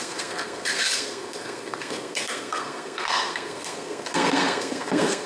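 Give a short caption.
Handheld craft paper punch and cardstock being handled on a cutting mat: scattered light clicks and clacks.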